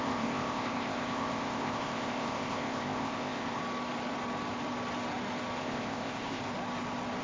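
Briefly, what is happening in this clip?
Hydraulic single-spindle veneer lathe running steadily with a dense, continuous machine noise, a steady low hum and a fainter high whine held throughout.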